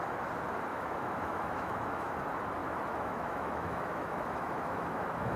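SEPTA Silverliner electric commuter railcar approaching at low speed: a steady hum and rumble from its wheels and motors.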